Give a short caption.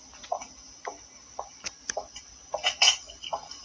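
A cat retching and vomiting: a run of short, wet gulping heaves.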